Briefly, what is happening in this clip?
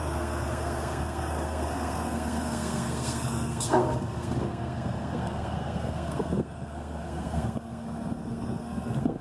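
A Kubota SVL90-2 compact track loader's diesel engine running steadily under hydraulic load as the high-dump bucket is raised and tipped. Several sharp knocks mark the bucket and loader arms reaching the ends of their travel.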